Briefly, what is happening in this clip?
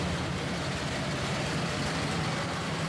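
Allis-Chalmers garden tractor engines running steadily and loud, a close, low, fast-pulsing engine drone.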